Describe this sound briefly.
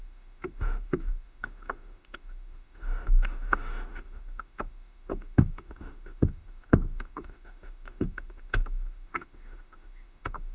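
Irregular knocks and taps on a kayak, sharp and scattered.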